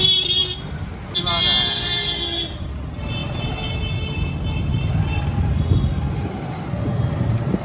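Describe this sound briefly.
Street traffic: motorcycle and rickshaw engines running.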